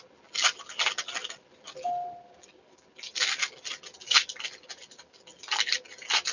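Foil trading-card pack wrappers crinkling and tearing open by hand, in several short bursts of crackle. A brief beep sounds about one and a half seconds in.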